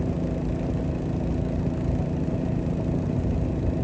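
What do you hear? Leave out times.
Boat engine running steadily and loudly.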